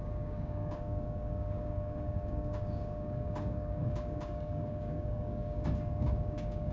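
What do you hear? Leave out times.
Inside a Mark 4 carriage of an Intercity 225 train running at low speed: a steady rumble with a constant hum, and scattered clicks of the wheels over rail joints and pointwork.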